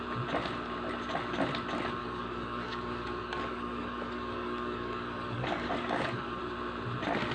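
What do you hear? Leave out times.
Industrial single-needle sewing machine stitching bias tape onto the edge of a clear plastic bottle sheet. It runs in stretches that stop and start, with a steady motor hum under rapid needle ticking and a few sharp clicks.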